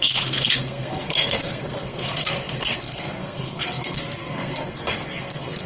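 Miniature stainless-steel toy pots and utensils clinking and tapping as they are handled and set down on a concrete floor: a string of light metallic clinks, sparser and quieter in the last second or so.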